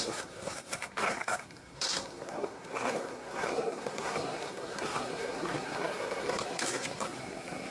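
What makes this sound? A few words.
skateboard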